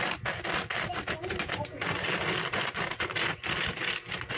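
Peso coins clinking and scraping against each other and the wooden floor as they are slid out of a pile and stacked by hand, with many quick clicks in a row.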